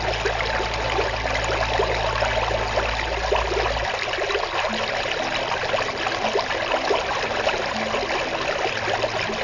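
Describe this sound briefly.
Steady sound of running water, even and unbroken.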